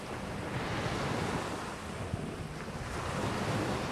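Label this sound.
waves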